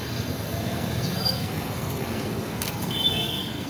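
Steady rumble of road traffic, with a brief high-pitched chirp about three seconds in.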